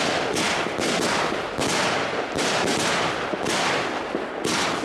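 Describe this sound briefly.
Heron PSP 3-1A 50-shot fan-shaped firework cake firing.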